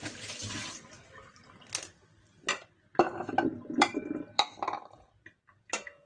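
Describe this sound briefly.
Kitchen tap running into a stainless steel sink while raw meat is rinsed by hand under the stream.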